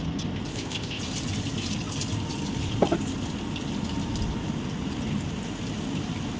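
Drops of boondi batter falling through a perforated strainer into hot oil, sizzling and crackling steadily as they fry, with a light knock about halfway through.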